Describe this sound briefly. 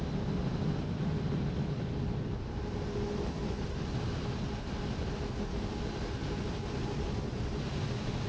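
Heavy, steady rush of wind buffeting a GoPro MAX's microphones as a wingsuit flies at speed.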